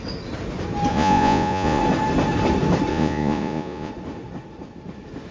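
A train running, with a dense rumble and a long steady high-pitched tone over it from about a second in until near the end; the rumble fades away toward the end.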